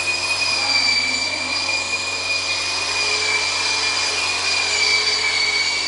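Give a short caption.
Handheld electric polishers with round buffing pads whining steadily as they buff a freshly laid oxide floor to a shine. The high motor whine wavers slightly in pitch as the tools are pressed and moved over the floor.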